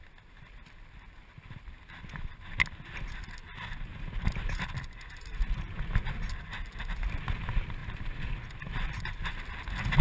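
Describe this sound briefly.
Mountain bike riding fast down a dirt trail, heard from a camera on the rider's bike: an uneven rumble of tyres over dirt with frequent knocks and rattles as the bike hits bumps and landings.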